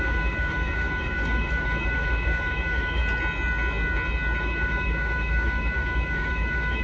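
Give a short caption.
Railroad crossing bell ringing steadily while the gates are down and the lights flash, over a steady low rumble.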